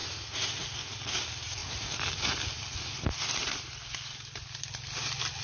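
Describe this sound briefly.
Rustling and crackling of vegetation being handled while a spring rat trap is set.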